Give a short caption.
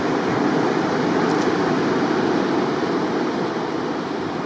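Ocean surf breaking in a rocky cove below, a steady rushing wash that slowly swells and eases.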